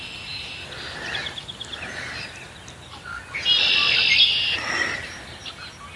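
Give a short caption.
Songbirds chirping and calling.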